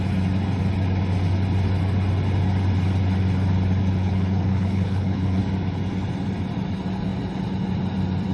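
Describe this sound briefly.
Kubota DC-70 combine harvester's diesel engine running steadily under harvesting load, a constant low drone with no change in pitch.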